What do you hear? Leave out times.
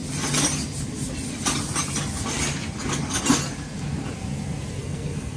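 Isuzu NPR vacuum truck running with a steady low hum, with a few sharp metallic clinks and knocks over it.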